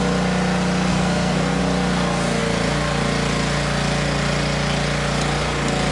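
Honda 187 cc engine of a Craftsman 3200 PSI gas pressure washer running steadily under load, with the hiss of high-pressure water spraying from a Kärcher 15-inch surface cleaner as it is pushed across a garage floor.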